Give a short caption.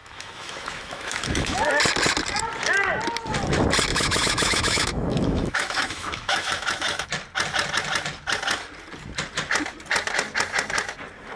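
Airsoft electric guns firing on full auto in repeated bursts, each a rapid string of sharp shots.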